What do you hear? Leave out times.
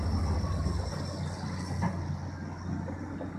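Off-highway log truck's heavy diesel engine running as the empty truck pulls away on a gravel road.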